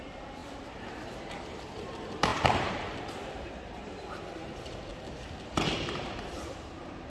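Two breakfalls on foam tatami mats: an aikido partner's body lands with a thud about two and a half seconds in and again near six seconds, each ringing on briefly in the large hall.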